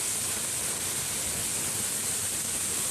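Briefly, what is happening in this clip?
Kitchen cooking sounds: a few knife taps.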